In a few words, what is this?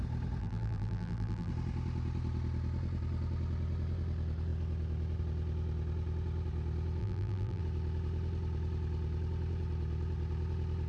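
ATV engine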